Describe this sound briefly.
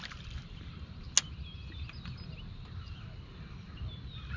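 Small birds chirping and calling over open water, many short high chirps over a low steady rumble.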